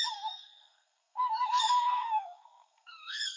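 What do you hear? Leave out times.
Tawny owl calling.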